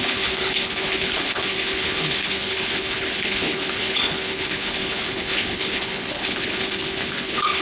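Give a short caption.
Meat sizzling steadily on a Lao tabletop grill, with a steady low hum underneath. A few light clinks of utensils come through.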